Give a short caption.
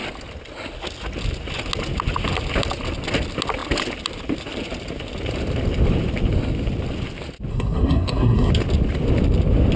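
Mountain bike riding fast down a rocky trail, heard from an action camera on the bike or rider: wind rumbling on the microphone with sharp clicks and rattles as the bike goes over rock.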